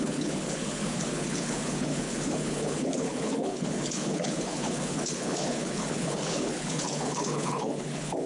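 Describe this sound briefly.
Steady rumbling room noise under a constant low hum, with scattered light ticks throughout.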